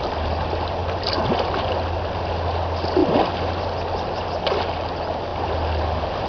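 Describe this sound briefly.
Shallow river running over stones, a steady rush of water, broken by a few short splashes as a salmon is landed by hand.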